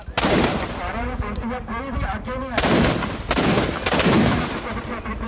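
Firecrackers packed inside a burning Ravan effigy going off as a series of loud bangs: one about half a second in, then three more in quick succession around three to five seconds in.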